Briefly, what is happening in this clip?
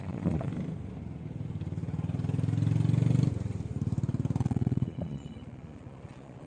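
A vehicle engine passing close by.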